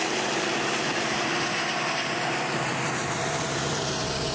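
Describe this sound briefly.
A Kansas City Southern diesel locomotive leading a freight train goes by.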